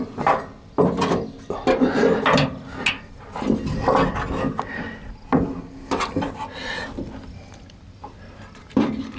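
Irregular knocks, clicks and rubbing from hands working behind the band wheel inside a sawmill's sheet-metal wheel housing. The sounds come in clusters, ease off for a couple of seconds near the end, then start again.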